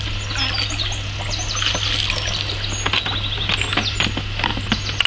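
Small birds chirping and calling over a steady low hum, with a few sharp knocks, the loudest just before the end.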